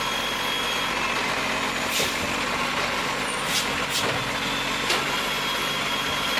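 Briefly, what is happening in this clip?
Iveco Acco side-loader garbage truck's diesel engine running as it pulls up, with short air-brake hisses and clunks now and then.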